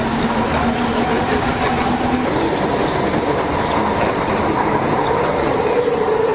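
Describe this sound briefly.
Rapid-transit train heard from inside a moving passenger car: a steady rumble and rattle of the wheels on the track, with steady whining tones from the running gear.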